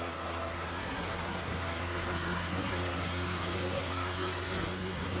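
4x4 expedition truck's engine running steadily at low revs as the truck crawls along a muddy track.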